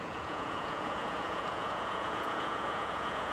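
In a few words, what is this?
diesel locomotive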